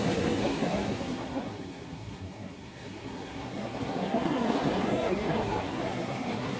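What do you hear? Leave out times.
Surf breaking on a steep cobble beach, the waves rushing up and the backwash dragging and rattling the rounded stones, with wind on the microphone. The sound swells and ebbs.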